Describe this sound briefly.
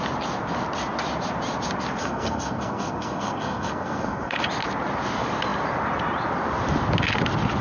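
A wide flat watercolour brush sweeping clear water across the paper in soft scraping strokes, wetting the sheet before any paint goes on, over a steady outdoor background hiss.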